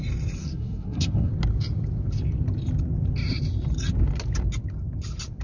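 Car cabin noise while driving: a steady low engine and road rumble, with scattered light clicks and knocks from inside the car.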